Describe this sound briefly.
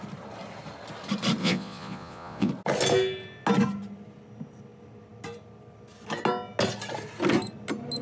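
Workshop handling sounds: a string of sharp knocks, clicks and clinks as metal gearbox parts, tools and wooden blocks are set down and worked on a bench.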